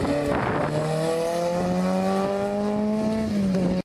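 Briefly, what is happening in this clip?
Rally car engine approaching under hard acceleration.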